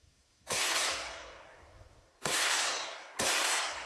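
Three shots from a suppressed AR-style rifle firing remanufactured .223 Remington 55-grain full metal jacket rounds, each a sharp crack with a long ringing decay. The first two are nearly two seconds apart, the third follows about a second after the second.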